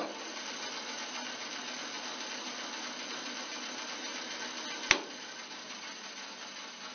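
Bailey WBS-14 14-inch bandsaw switched on: a thump as the motor starts, then the steady, even noise of the saw running with its blade and wheels turning. A sharp click about four and a half seconds in, after which the running noise slowly tapers.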